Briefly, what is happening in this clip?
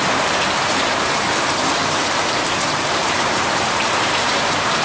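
Heavy rain falling steadily, splashing on wet ground and into water-filled metal basins.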